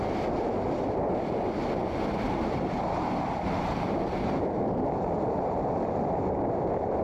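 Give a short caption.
Steady rush of wind and road noise on a GoPro's microphone from a Honda CBR600RR sport bike cruising at speed, with no clear engine note standing out of it.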